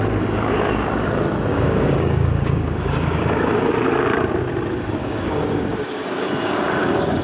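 T129 ATAK attack helicopter flying overhead: a steady drone of its rotor and twin turboshaft engines, with the deepest part of the sound thinning out for a few seconds late on as it manoeuvres.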